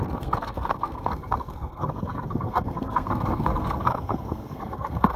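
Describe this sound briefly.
YT Capra enduro mountain bike descending rough forest singletrack at speed: a constant rush of tyre and wind noise, with many quick sharp knocks and rattles as the bike hits rocks and roots.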